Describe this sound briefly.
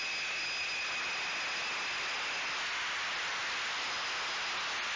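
Steady rushing noise of an RC scale OV-10A Bronco model in flight, as picked up by its onboard camera: wind and propeller noise.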